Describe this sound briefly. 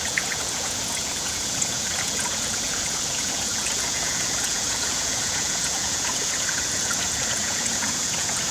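Small stream trickling steadily among boulders, with scattered little splashes and plinks over a constant hiss of running water.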